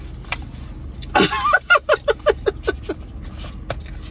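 A woman laughs in a quick run of short, falling 'ha' sounds that starts about one and a half seconds in, over the steady low rumble of the car's idling engine.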